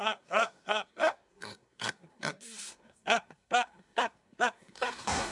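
A man laughing hard in a string of short bursts, about two or three a second. Near the end a loud rushing noise takes over.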